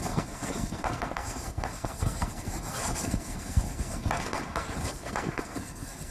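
Chalk writing on a blackboard: irregular taps and short scratches as the chalk strikes and drags across the board, the sharpest clicks about four seconds in.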